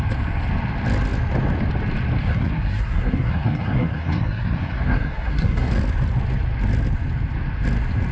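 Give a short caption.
Steady wind rush over an action camera's microphone on a road bike riding at about 35 km/h, with the hum of tyres rolling on coarse tarmac.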